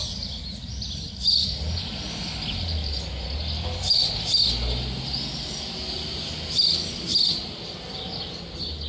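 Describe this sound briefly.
Small birds calling in short, sharp chirps, many in quick clusters with louder bursts scattered through, over a low steady rumble.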